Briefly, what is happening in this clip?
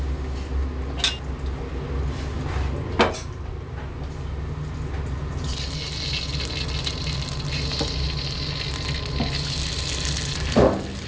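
Food frying in hot oil in a restaurant kitchen.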